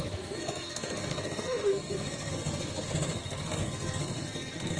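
Electric hand mixer running steadily, its beaters whirring in a metal mixing bowl.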